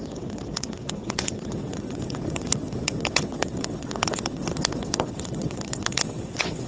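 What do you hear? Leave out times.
Wood fire crackling in a fireplace: irregular sharp pops and snaps over a low steady rush.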